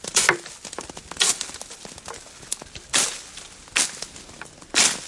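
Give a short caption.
Wooden poles beating olive tree branches to knock the olives down.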